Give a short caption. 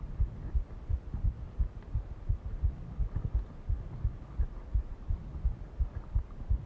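Hardtail mountain bike riding over a rough forest trail, heard through a bike-mounted camera.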